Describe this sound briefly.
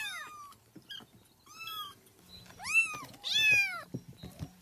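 Kittens meowing over and over.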